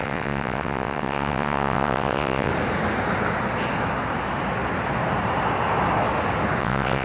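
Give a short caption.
Street traffic: vehicles passing on a city street, the noise swelling and easing a few times as they go by.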